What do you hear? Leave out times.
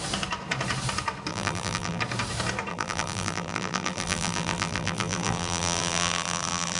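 Mirage volcano attraction erupting: a loud hiss and rush from its fountain jets and gas flames over a deep, shifting rumble.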